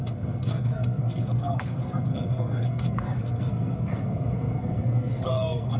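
A plastic spoon stirring thick potato-and-cheese soup in a cast iron Dutch oven, with a few soft knocks against the pot, over a steady low hum.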